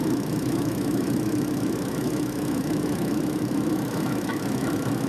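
Small engine of a motorized railcart running steadily as the cart rolls along the track.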